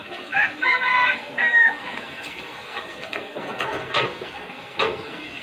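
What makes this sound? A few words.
rooster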